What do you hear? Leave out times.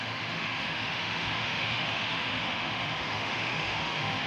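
Airbus A321 jet engines running steadily.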